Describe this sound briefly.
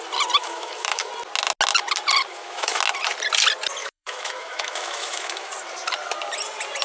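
Thin wooden slats clicking, scraping and knocking as they are fitted by hand into a small wooden lantern frame: a run of sharp clicks and taps.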